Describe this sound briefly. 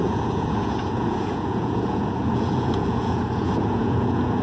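A person chewing and biting into a burger, with a few faint short clicks, over a steady low hum.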